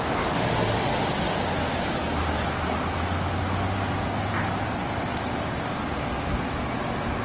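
Low steady hum of a light-rail train standing at the platform, over a bed of street traffic noise; the hum weakens a little over halfway through.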